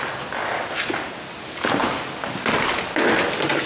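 Footsteps of a man walking a few paces: about half a dozen uneven footfalls and scuffs, louder in the second half.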